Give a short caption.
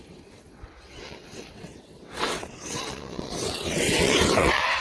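Arrma Outcast 8S BLX electric RC truck running flat out across grass toward the microphone.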